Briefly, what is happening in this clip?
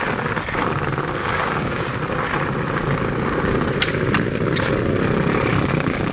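Skateboard wheels rolling over brick pavers, a continuous rumble, broken by a few sharp knocks of the board.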